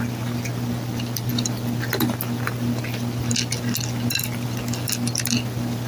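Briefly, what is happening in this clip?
A cat chewing dry kibble: quiet, irregular crunches and clicks, coming in short runs. A faint steady low hum runs underneath.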